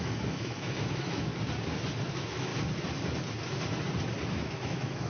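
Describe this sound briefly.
Loud, steady din of a very large outdoor crowd, with a continuous low rumble underneath.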